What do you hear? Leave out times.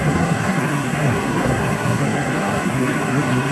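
Steady low hiss with a faint hum underneath, unchanging and without any distinct clicks or knocks.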